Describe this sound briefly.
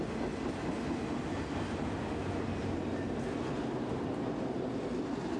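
Freight train of autorack cars rolling past at speed, the steel wheels on the rails and the rattling car bodies making a loud, steady noise.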